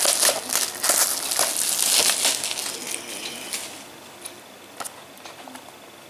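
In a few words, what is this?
shrink wrap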